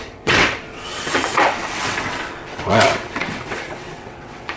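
Brown kraft packing paper rustling and crinkling as a wooden guitar body is handled and lifted off it, with one sharp knock about half a second in.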